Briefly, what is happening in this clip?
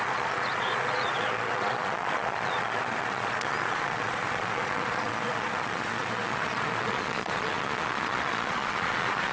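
Open-field ambience.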